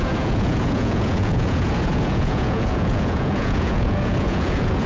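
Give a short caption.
Fireworks display: many aerial shells bursting at once in a dense, unbroken run of booms and crackling.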